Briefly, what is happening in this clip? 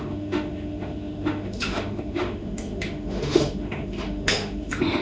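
Metal spoon clinking and scraping in a small bowl of broth, with soft sips and slurps of the liquid, as irregular small clicks. A faint steady hum runs underneath.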